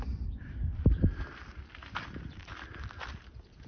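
Footsteps of a person walking outdoors, irregular and soft, with two heavier thuds about a second in.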